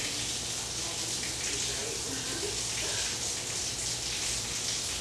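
Steady hiss with a low electrical hum underneath: the room tone of a small indoor room.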